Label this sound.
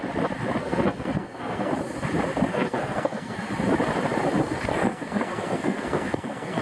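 wind noise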